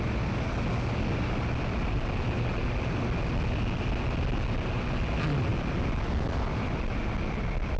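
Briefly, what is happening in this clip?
Motorcycle riding along at steady speed: wind rushing loud and steady over the microphone, with the engine and road noise underneath.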